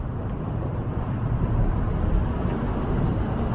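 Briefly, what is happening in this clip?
Street traffic: a motor vehicle running close by.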